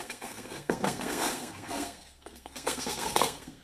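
Irregular scraping and rustling of a foam tile being picked at and pulled apart by hand to open a chasm hole, with the sharpest scrapes about a second in and again past three seconds.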